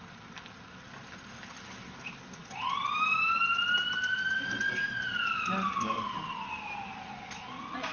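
Emergency vehicle siren wailing: about two and a half seconds in, a tone comes in and rises for about two seconds, then falls slowly.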